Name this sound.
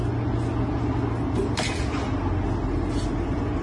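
rumble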